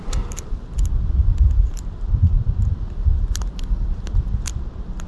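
Irregular small metallic clicks and ticks of a lock pick and tension wrench working the pin stacks of a Cisa 26020 30mm padlock, a lock full of spool pins, over a low rumble.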